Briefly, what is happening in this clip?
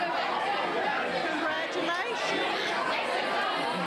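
A crowd of teenagers chattering, many voices talking over one another at once, with some close to the microphone.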